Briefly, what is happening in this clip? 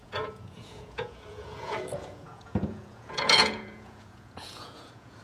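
Scattered knocks and scrapes of something being handled.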